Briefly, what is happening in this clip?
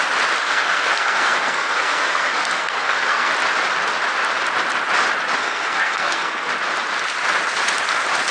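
Small lake waves splashing and lapping steadily in shallow water around a wading hunter.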